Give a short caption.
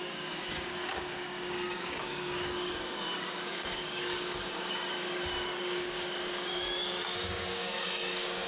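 iRobot Roomba j7 robot vacuum running: a steady motor and brush hum with whining tones that come and go, and a few sharp knocks.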